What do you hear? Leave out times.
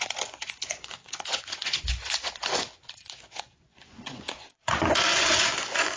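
Plastic LEGO parts bag crinkling as it is cut open with scissors and handled.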